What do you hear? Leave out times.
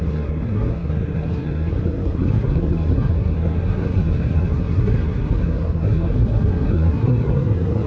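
BMW K1200RS inline-four engine running steadily under way with road and wind noise, growing gradually louder.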